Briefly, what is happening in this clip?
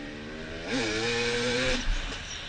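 Dirt bike engine ridden on a trail, its revs rising and falling with the throttle.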